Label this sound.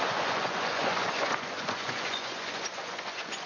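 explosion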